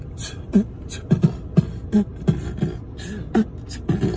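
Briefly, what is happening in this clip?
A person beatboxing.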